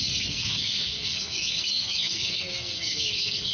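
Many caged small songbirds chirping and twittering at once, a dense overlapping chatter.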